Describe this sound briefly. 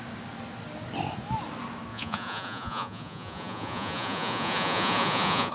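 Blowing into a wooden dish of smouldering leaves to fan the ceremonial smoke.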